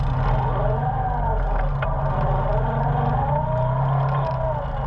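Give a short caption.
ATV engine running close by on a rough dirt trail climb, its revs rising and falling several times as the throttle is worked.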